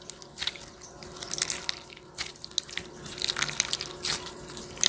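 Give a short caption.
Slime being handled by hand.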